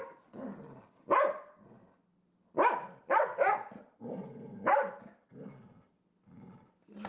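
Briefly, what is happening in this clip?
Yellow Labrador retriever barking in play.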